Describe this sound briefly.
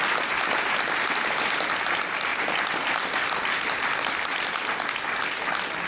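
Large seated audience applauding.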